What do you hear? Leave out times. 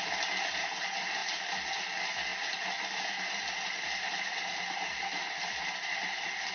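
Thermomix food processor running steadily at speed 4 to 5, its blades chopping black truffle into fine crumbs.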